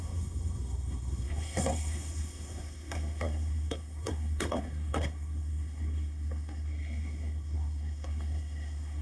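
Metal ladle stirring chopped onions frying in oil in a metal pan, with a cluster of sharp knocks and scrapes against the pan from about two to five seconds in, over a steady low hum.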